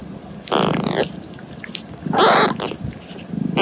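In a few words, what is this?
cat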